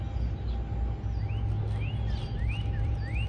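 Outdoor background: a steady low rumble, with a bird giving a quick series of short rising chirps, about two a second, through the second half.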